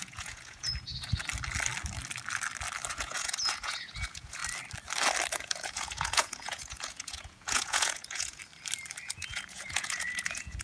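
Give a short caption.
Thin clear plastic bag crinkling and rustling in irregular bursts as it is wrapped and squeezed by hand around a ball of wet peat moss on a branch.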